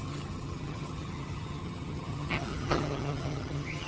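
Heavy diesel engine running steadily. Its note shifts about two and a half seconds in, and there are two sharp clanks close together.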